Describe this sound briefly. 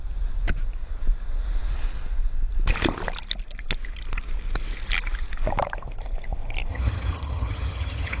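Shallow beach wash sloshing and gurgling over sand, with many short splashy crackles over a steady low rumble.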